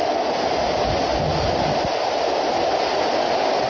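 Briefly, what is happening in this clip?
Torrential rain pouring down in a strong wind, a loud, steady rush.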